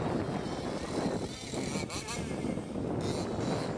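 Electric RC monster truck driving hard across grass, its motor whining up and down in pitch. Wind rumbles on the microphone underneath, and there are bursts of hiss as the tyres throw up dirt.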